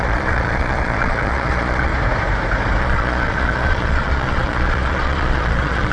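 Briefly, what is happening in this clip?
Heavy diesel semi-truck engines idling steadily: a constant low rumble with an even hiss over it.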